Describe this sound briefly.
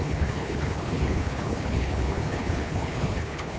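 Steady heavy rain falling, a dense even hiss.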